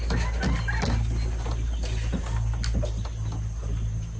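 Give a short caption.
A wooden ramrod seating a patched round ball down the barrel of a .36 flintlock rifle gives a few scattered knocks and taps.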